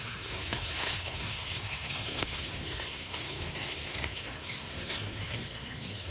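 Dry leaves and straw rustling and crackling as they are handled and trodden on, with scattered faint clicks.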